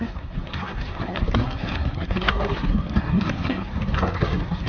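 Kayak paddles dipping and splashing in choppy seawater with irregular small splashes, over a steady low rumble of wind on the microphone.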